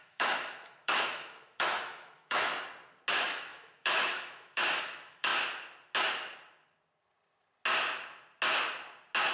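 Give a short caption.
Steel hammer pounding the rusted pin of an Allis-Chalmers wheel eccentric held in a vise, driving it through its cast eccentric body to free the retaining spring.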